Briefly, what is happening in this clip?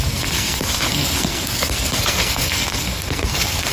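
Steady rain, with frequent irregular sharp taps of drops landing close by.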